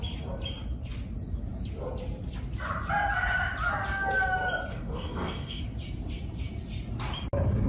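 A rooster crowing once, a drawn-out call about two and a half seconds in lasting about a second and a half, amid scattered short clicks.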